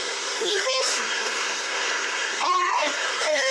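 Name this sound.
penguin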